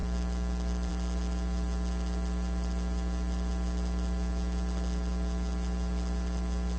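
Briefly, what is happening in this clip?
Steady electrical mains hum from the sound system, a low hum with a buzzy edge.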